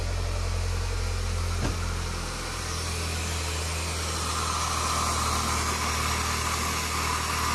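Chrysler PT Cruiser GT's turbocharged 2.4-litre four-cylinder idling steadily. About halfway through, a hiss of rushing air comes in: the intake hose is off the throttle body and the turbo is blowing a lot of air out of the open pipe, which sounds like a big vacuum leak.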